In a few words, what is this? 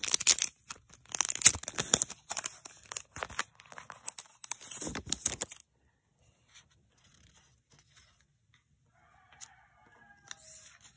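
plastic sleeve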